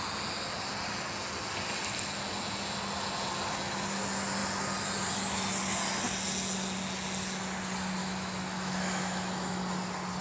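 Radio-controlled model airplane's motor and propeller running steadily in flight at one even pitch, growing louder toward the end.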